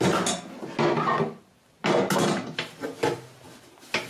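Clunks and knocks as a router motor is lifted out of a router table's insert opening and the insert plate is handled on the table top, each knock ringing briefly. The loudest come about a quarter second and two seconds in, with lighter taps later.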